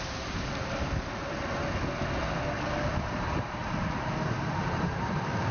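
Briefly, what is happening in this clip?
A tram rolling past on its rails, with a steady rumble of wheels on track and a faint whine that drifts in pitch.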